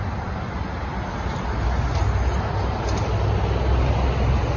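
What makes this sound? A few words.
traffic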